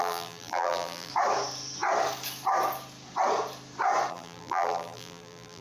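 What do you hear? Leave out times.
Rottweiler barking at a goat in a long series of short, quick barks, in runs with brief pauses between them.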